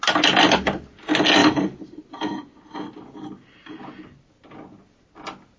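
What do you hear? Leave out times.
A steel rod being fitted into a metal lathe's chuck while the chuck key is worked: metal knocking, clicking and rasping scrapes.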